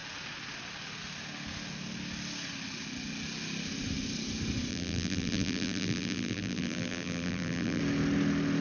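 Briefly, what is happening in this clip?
Model-aircraft four-stroke glow engine (OS FS-95V) turning a propeller.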